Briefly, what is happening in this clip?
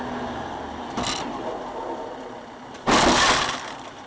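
Steady, loud vehicle engine and road noise picked up by a car's dash camera.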